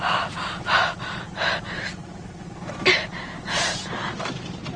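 A frightened child gasping and breathing hard, about six sharp breaths in a few seconds, over a low steady hum.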